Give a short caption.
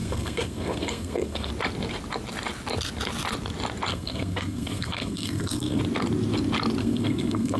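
Close-miked eating of a fried vegetable samosa: biting, crunching and chewing, with many small sharp crunches of the pastry in an irregular run.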